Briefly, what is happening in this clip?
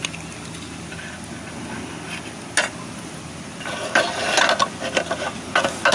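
Scattered light clicks and taps over a quiet background.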